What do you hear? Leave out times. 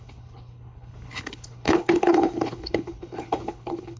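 Triton TRJ001 router's motor running under an add-on SCR speed controller.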